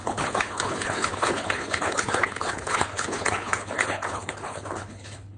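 A crowd of people applauding, many hands clapping at once, dying away near the end.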